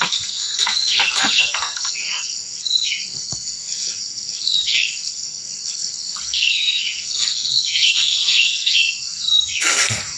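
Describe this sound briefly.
Steady insect drone from crickets or cicadas in the plantation, with scattered rustles and snaps.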